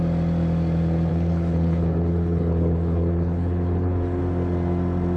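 Outboard motor with a water-jet unit running at a steady cruising speed, driving an inflatable PVC boat, its engine note even and unchanging.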